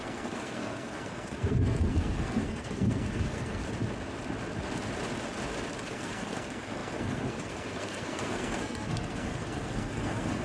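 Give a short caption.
Steady rain.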